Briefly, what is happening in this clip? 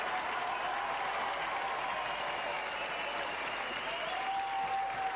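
A large theatre audience applauding steadily, with some voices cheering over the clapping.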